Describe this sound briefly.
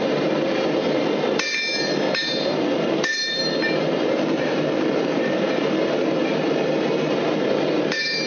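Hand-hammer blows on red-hot axle steel held over a hardy tool on an anvil. There are about ten strikes at uneven intervals, each with a high metallic ring, over a steady rushing noise.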